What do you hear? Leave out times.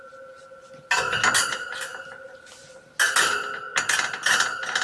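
A metal object knocked and rattled in about five bouts.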